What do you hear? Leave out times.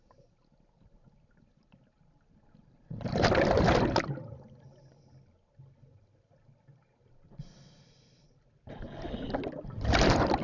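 A scuba diver breathing through a regulator.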